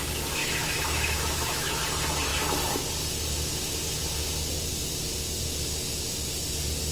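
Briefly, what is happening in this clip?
Hypertherm 65 plasma torch on a CNC plasma table cutting steel sheet.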